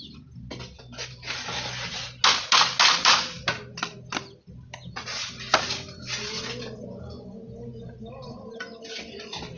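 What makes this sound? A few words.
bamboo knocking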